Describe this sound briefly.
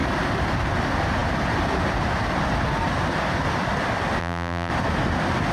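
Steady surf: small waves breaking and washing up onto a sand beach, with wind rumbling on the microphone.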